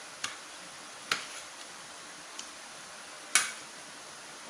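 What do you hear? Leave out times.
Metal fork clinking and tapping against a ceramic plate: a handful of short, sharp clicks, irregularly spaced.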